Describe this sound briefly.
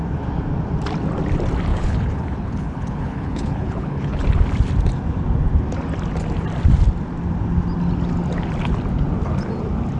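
Kayak paddle strokes splashing and dripping in the water, at an uneven rhythm, with wind rumbling on the microphone.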